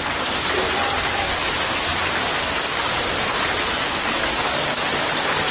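Steady rain falling on the leaves of a garden shrub, an even hiss with many small drop ticks scattered through it.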